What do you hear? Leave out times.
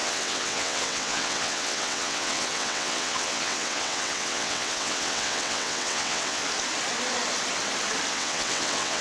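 A steady, even hiss of noise that does not change.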